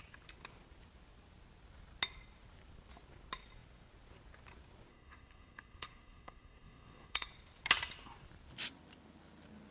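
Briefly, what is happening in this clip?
Scattered metal clinks and clicks of engine parts and hand tools being handled and set down while an SR20DET's connecting rods, rod caps and pistons are removed.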